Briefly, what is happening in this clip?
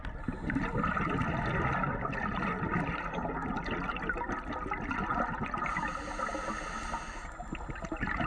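Underwater recording.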